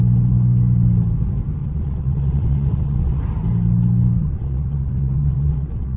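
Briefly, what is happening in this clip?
Inside a lowered Honda Accord while driving: the engine and road noise hum steadily.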